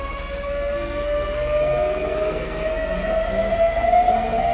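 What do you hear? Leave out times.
Toei 6300 series train's GTO-VVVF inverter whining, a set of tones rising steadily in pitch as the motors pull the train up to speed, over the low rumble of the running car.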